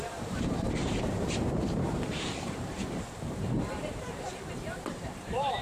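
Wind buffeting the microphone, with one sharp pop about four and a half seconds in: a baseball pitch landing in the catcher's mitt.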